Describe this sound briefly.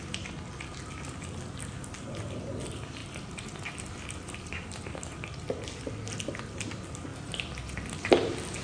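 Cat eating wet food from a bowl close by: soft, wet smacking and chewing clicks that keep on irregularly.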